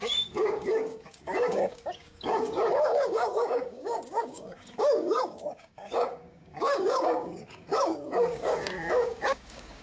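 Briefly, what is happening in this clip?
A black Labrador and a white Maremma sheepdog barking aggressively at each other across a wooden box door, in repeated bursts with short pauses.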